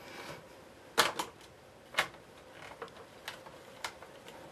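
Hard plastic clicks and knocks as the Hoover Junior 1346A vacuum cleaner's base trim strip is handled and pressed onto its plastic body. There are two sharper knocks about a second and two seconds in, then a few lighter clicks.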